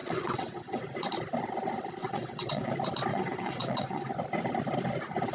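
Several faint, sharp computer mouse clicks, mostly in quick press-and-release pairs, over a low steady background hum.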